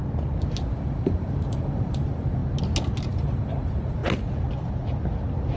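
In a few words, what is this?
golf club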